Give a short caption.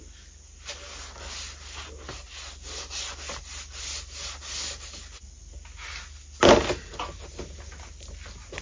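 Fingers rubbing wax conditioner into a leather strap: runs of short brushing strokes with a few light taps and clicks.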